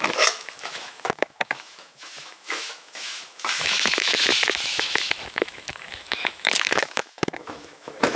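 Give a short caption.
Sharp snaps, knocks and clatters.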